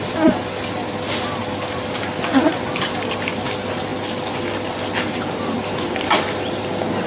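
Outdoor ambience of insects buzzing, with a steady hum underneath. Two short, sharp sounds stand out, one just after the start and one about three-quarters through.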